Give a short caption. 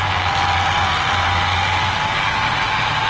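Steady whir of a Faller Car System H0 model bus's small 10 mm electric motor and gear drive as the bus drives along, with a faint high whine running through it.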